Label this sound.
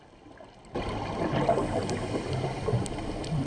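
underwater noise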